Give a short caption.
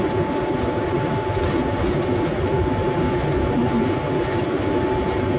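Steady mechanical hum with a thin, high, even whine above it.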